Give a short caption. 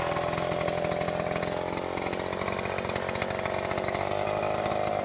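Two-stroke STIHL chainsaw running loudly, held at steady high speed in stretches and revved up and down again and again.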